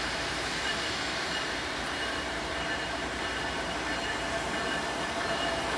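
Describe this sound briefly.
Union Pacific freight train approaching: diesel locomotives running and steel wheels on rail.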